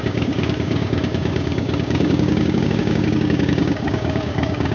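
Harley-Davidson Fat Bob's V-twin engine running with a steady pulsing beat, settling into an even note for a couple of seconds in the middle.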